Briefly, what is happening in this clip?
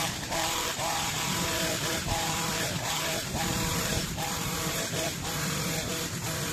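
Petrol long-reach pole hedge trimmer running steadily at high revs, its small engine holding one even pitch while the cutter bar trims a hedge.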